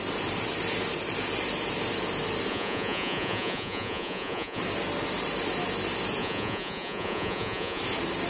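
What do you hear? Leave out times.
Wood lathe running with a steady low motor hum while a hand chisel cuts the spinning wood spindle, a continuous scraping noise of the cut.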